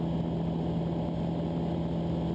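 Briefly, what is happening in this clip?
Texan 550 light sport aircraft's piston engine and propeller droning at a steady cruise setting, heard from inside the cockpit, with one constant low pitch that doesn't change.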